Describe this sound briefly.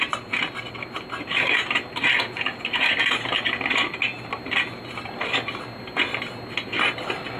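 Thin brass lamp base and fittings clinking and scraping in the hands as they are twisted to work a nut loose, a near-continuous run of small metallic clicks and rattles.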